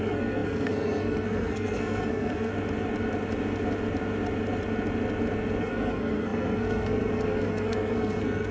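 Potter's wheel motor running with a steady, even hum while wet earthenware clay spins on the wheel head.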